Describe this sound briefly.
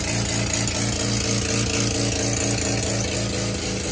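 Freshly rebuilt Mazda 12A full-cut bridgeport rotary engine idling steadily, with an even, rapid pulsing.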